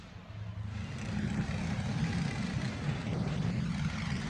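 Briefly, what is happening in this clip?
Motor engine noise.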